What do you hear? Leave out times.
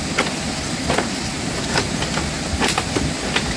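Footsteps on a bamboo ladder and slatted bamboo floor.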